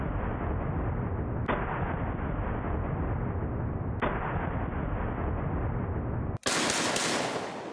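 Slowed-down blasts from a Chiappa Triple Threat triple-barrel 12-gauge shotgun: three deep, drawn-out booms about two and a half seconds apart, each rumbling on until the next. Near the end comes a sharper, fuller burst of noise that fades over about a second.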